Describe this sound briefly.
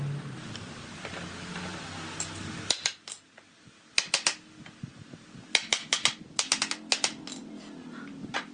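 Steel hammer striking a wooden chair frame to drive its joints home, in quick runs of light blows.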